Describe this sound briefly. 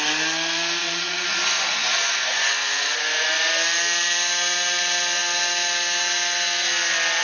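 Engine of a radio-controlled scale Cessna model plane, a .61-size model engine.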